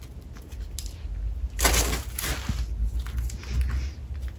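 Soft bread slider rolls with a cheesesteak filling being torn apart by hand, faint rustling and tearing, loudest about two seconds in.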